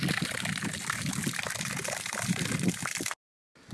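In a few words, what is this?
stream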